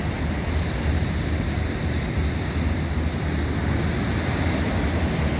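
Steady wind rumbling on the microphone over the continuous wash of sea surf on a beach.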